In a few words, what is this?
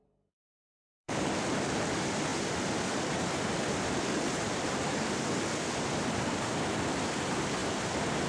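rapids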